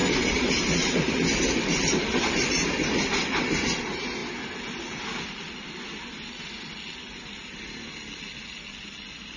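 Tail end of a freight train of open-top gondola wagons rolling past, wheels clacking over rail joints. The last wagon goes by about three and a half seconds in, and the rumble drops and fades as the train moves away.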